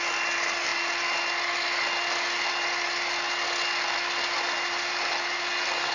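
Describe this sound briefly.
Electric hand mixer running on high, its beaters whipping heavy cream in a stainless steel bowl: a steady motor whine over the hiss of the beaters.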